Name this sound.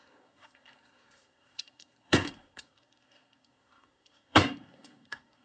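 impacts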